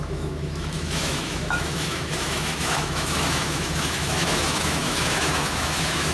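Raw beef slices and garlic cloves being tossed by hand in a ceramic bowl: soft wet handling noises with small knocks against the bowl, starting about a second in and going on in uneven strokes.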